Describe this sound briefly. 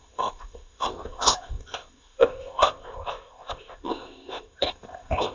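Close-miked chewing of green chilli and samosa, with irregular wet mouth clicks, crunches and lip smacks.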